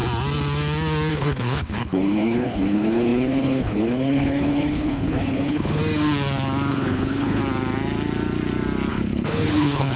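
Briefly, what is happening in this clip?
Enduro dirt bike engines revving up and down over and over.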